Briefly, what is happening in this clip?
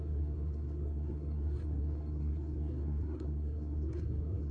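SUV engine idling with a steady low hum, with a few light clicks and knocks from items being set down in its open boot.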